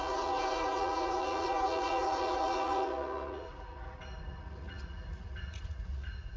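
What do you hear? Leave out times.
An approaching Union Pacific diesel locomotive sounds its multi-chime air horn in four blasts, three long and a shorter fourth, over a steady low engine rumble that grows louder.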